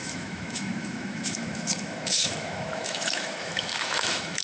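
Scissors snipping through small fish, with wet squishing and a few sharp clicks.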